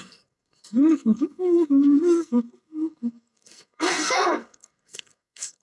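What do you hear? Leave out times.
Close-up chewing and wet mouth clicks of a person eating a steamed cauliflower momo.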